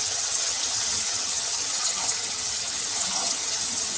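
Beetroot paste sizzling with a steady hiss in a hot non-stick frying pan, a splash of water just added, steaming on the hot pan.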